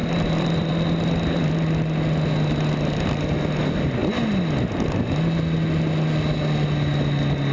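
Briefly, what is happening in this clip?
Motorcycle engine running at a steady cruise, heard from an onboard camera under heavy wind and road rush.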